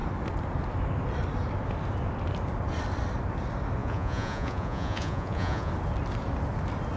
Summit of Bernal Hill, Dawn World Listening Day
Freeways US101 and I-280, left-over 4th of July fireworks in Mission District, California towhee? hummingbird? dark-eyed junco trills and tsits, mockingbird, mourning dove, ships whistle, American kestrel, fire engine sirens, joggers, World LIstening DAy